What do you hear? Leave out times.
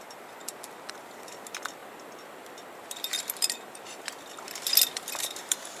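Metal quickdraws and carabiners racked on a climber's harness jangling and clinking irregularly as the climber moves up the rock.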